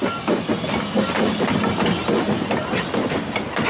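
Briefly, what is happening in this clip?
Narrow-gauge steam locomotive approaching and running past.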